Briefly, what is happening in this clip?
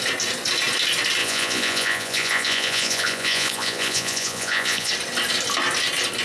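Breaded oysters deep-frying in lard: a steady sizzle with many small pops and crackles, a few louder pops standing out.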